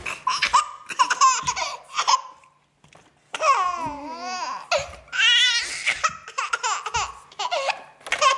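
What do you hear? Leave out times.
Baby laughing hard in repeated bursts of high, squealing giggles that rise and fall in pitch.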